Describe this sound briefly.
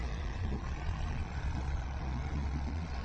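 Swaraj 855 FE tractor's three-cylinder diesel engine running steadily under load as it hauls a loaded sand trolley through soft, wet ground.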